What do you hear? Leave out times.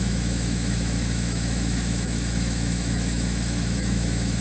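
Steady low machine hum, even in level, with a faint constant hiss above it.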